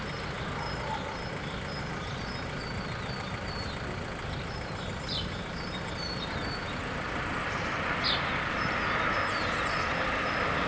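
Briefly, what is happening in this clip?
Level-crossing warning bells ringing in a steady, even rhythm with the barriers down.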